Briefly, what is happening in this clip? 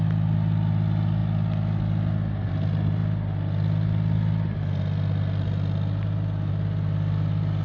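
John Deere 5036D tractor's three-cylinder diesel engine running steadily while pulling a loaded trolley.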